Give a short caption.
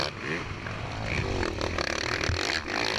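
Motocross bike engine heard from the rider's own helmet, revving up and down with the throttle through corners and straights.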